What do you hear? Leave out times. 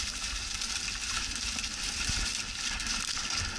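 Mountain bike tyres rolling through a thick carpet of dry fallen leaves: a continuous crunching, crackling hiss. Short knocks come through now and then.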